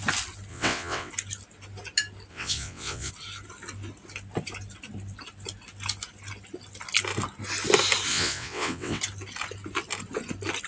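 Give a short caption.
Close-up eating sounds from crispy fried chicken being torn apart by hand and chewed: irregular small crackles, crunches and mouth smacks.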